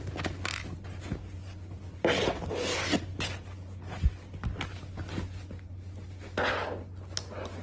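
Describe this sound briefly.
Toy poodle pawing and rummaging in its fleece dog bed, its plastic cone collar rubbing and scraping against the fabric.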